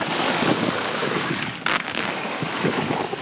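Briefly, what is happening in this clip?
Skis hissing and scraping over packed snow while skiing downhill, with wind rushing over the phone's microphone.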